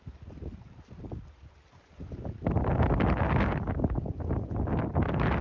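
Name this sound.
wind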